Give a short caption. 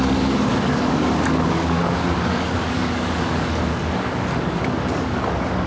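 Downtown street traffic.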